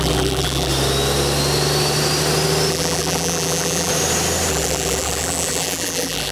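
Engine sound with a steady low drone and a high whistle that rises evenly for about six seconds, then turns and falls away, with a few clicks as it turns.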